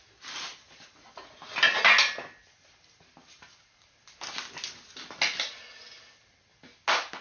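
Metal clanking and rattling as a Subaru engine block is handled and turned on a steel engine stand. There are several separate clanks, the loudest about one and a half seconds in, and a sharp one near the end.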